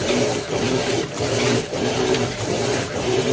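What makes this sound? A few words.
washing machine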